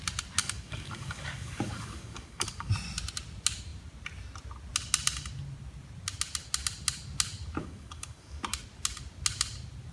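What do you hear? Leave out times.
Caulking gun applying silicone sealant, its trigger and plunger rod giving off irregular runs of light clicks as it is squeezed again and again. A faint low hum sits underneath.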